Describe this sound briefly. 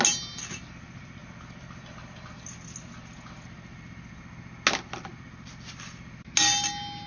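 Metal spoon knocking and scraping against a stainless steel mixing bowl: a scatter of sharp clinks.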